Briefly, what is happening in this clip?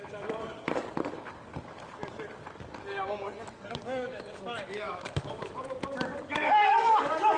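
Players shouting to one another during an arena soccer game, the words unclear, with sharp knocks of the ball being kicked against the hard court and boards and the patter of running feet.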